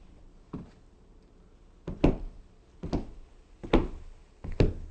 Sound effects > Human sounds and actions
Work boots on wood floor
Walking away from and towards the mic wearing heavy steel-toes workboots on a wooden floor. Recorded with a Zoom F3 Field Recorder.
walking, floor, workboots, boots, wood, steps, footsteps